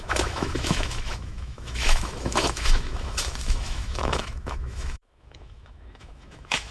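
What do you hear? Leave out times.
Footsteps crunching irregularly through dry leaf litter and brush.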